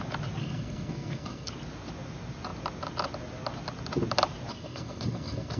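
Scattered light clicks and taps as a circuit board and screwdriver are handled against an opened laptop's chassis, the sharpest click about four seconds in, followed by a few duller knocks.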